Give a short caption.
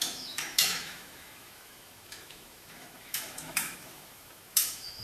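Steel chain and rigging being handled and reset overhead.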